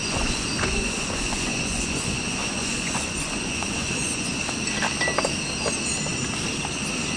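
A metal spoon scraping and tapping against a cooking pot in faint, scattered clicks as cooked rice is scooped out. A steady high-pitched whine sits under it throughout.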